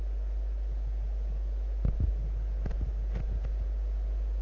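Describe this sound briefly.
A steady low electrical hum.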